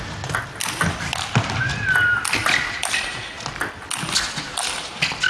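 Table tennis rally: the ball clicking off paddles and the table again and again at an irregular pace, with a short squeak of shoes on the court floor about one and a half seconds in.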